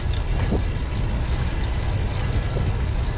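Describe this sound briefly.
Steady low wind rumble on the microphone, with tyre noise from a fixed-gear bicycle rolling along a smooth cycle path.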